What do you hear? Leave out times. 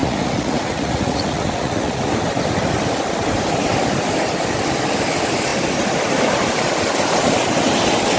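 Sea surf breaking and washing against boulders, a steady rushing noise, with wind buffeting the microphone.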